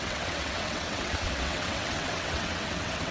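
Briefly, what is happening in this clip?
Flowing stream water rushing over rocks: a steady, even hiss of running water with no distinct splashes.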